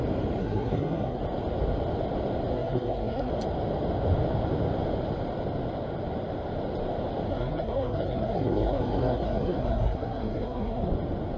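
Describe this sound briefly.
Steady low rushing noise of sea surf and wind against the microphone, swelling and easing slowly.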